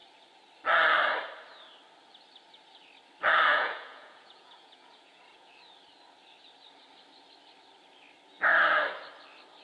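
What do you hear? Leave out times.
Male roe deer (Capreolus capreolus) barking.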